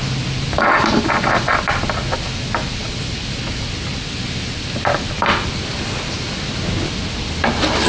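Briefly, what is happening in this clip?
Small objects being handled on a hard nightstand top.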